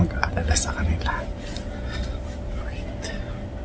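Soft whispering with a few small mouth clicks in the first second and a half, then only a faint steady hum.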